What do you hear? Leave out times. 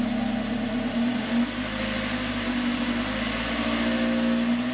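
Factory exhaust of a 2016 Toyota Corolla LE with its 2ZR-FE 1.8-litre four-cylinder, heard at the tailpipe.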